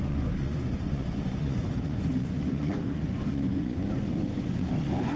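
Several motorcycle engines running as the bikes ride slowly past in a parade, with one engine revving up near the end.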